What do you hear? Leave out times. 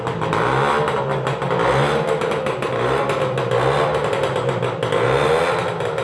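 Motovespa ALX Vespino moped's small two-stroke single running loud and raw through an exhaust with its baffles removed, revved up and down over and over.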